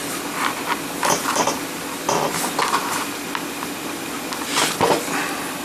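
Soft handling noises of small plastic miniature figures being moved and set down on a cutting mat by fingers: a few scattered light taps and clicks with faint rustling between them, over a faint steady hum.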